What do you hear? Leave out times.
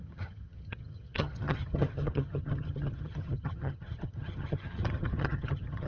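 Choppy lake water sloshing and splashing against a mask-mounted camera as it dips in and out of the surface, with dense crackling and a low rumble throughout.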